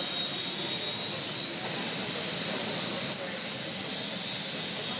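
Flyzone SE5 micro RC biplane's small electric motor and propeller in flight, a steady high whine whose pitch shifts a little about two seconds in and again near the end as the throttle changes.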